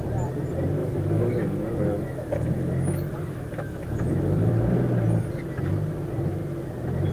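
Engine and road noise of a Nissan passenger vehicle heard from inside its cabin while it drives through night traffic: a steady low hum that swells about four and a half seconds in.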